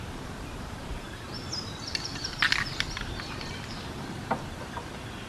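Steady low outdoor background noise, with a bird giving a short high call about two to three seconds in.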